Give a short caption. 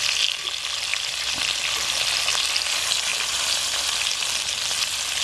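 Pork pieces sizzling in hot oil in a skillet over a wood fire, a steady crackling hiss.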